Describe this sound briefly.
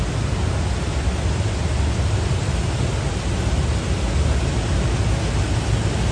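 Gantry-type automatic car wash at work on a car: rotating cloth side brushes scrubbing the body amid water spray, a steady rushing noise with a deep rumble underneath that grows slowly louder.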